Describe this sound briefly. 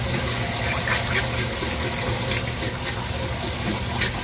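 Tap water running steadily into a sink, with runs of quick scraping and clicking strokes as a fish is worked under the stream.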